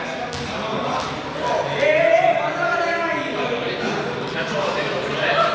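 Indistinct voices of several people echoing in a large sports hall, with a few short light knocks from balls.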